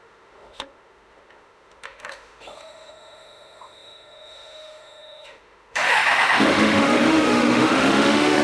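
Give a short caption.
2003 Suzuki GSX-R 600's inline-four engine being started: a few clicks and a faint steady whine as the ignition is switched on.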